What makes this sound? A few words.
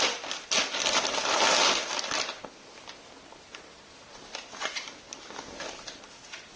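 plastic bag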